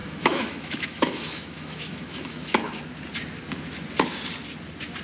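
Tennis ball struck by rackets in a hard-court point: a serve, a quick return, then sharp pops about every second and a half as the rally goes on.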